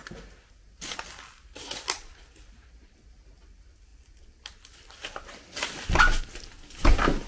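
Footsteps crunching and scuffing over broken ceiling panels and rubble, a few light steps early, then two heavier crunching steps with dull thuds in the second half.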